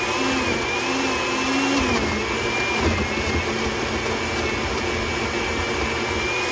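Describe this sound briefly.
Countertop blender motor running hard, pureeing frozen fruit with yogurt.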